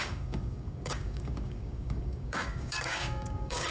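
A metal ladle knocking and scraping against the sides of an aluminium cooking pot as a coconut curry sauce is stirred. There are several separate clinks, the loudest about three seconds in, with a short metallic ring.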